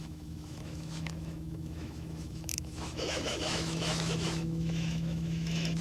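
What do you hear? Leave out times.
Irregular scraping and zipper-like whirring from rod-and-reel handling while a hooked largemouth bass is fought from a kayak, over a steady low hum.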